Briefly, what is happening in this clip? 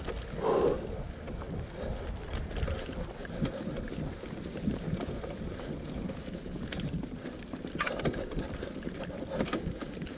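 Mountain bike riding over a rough dirt and leaf-covered trail: a steady rumble of tyres and wind on the microphone, with frequent short rattles and knocks from the bike over bumps.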